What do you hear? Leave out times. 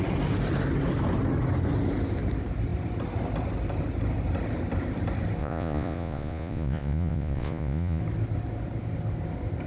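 Road traffic noise from the street, with cars passing.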